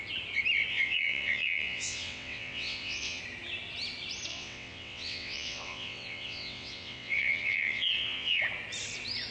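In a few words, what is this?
songbird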